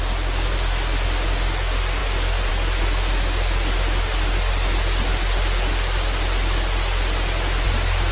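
Loud, steady hiss like static, with a low hum underneath.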